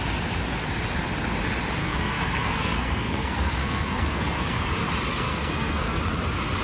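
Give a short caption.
Heavy rain falling, a steady dense hiss, with a low rumble underneath.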